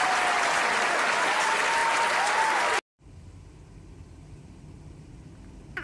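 Audience applauding loudly, with a wavering whistle-like tone above the clapping. The applause cuts off abruptly about three seconds in, leaving a low steady background hiss.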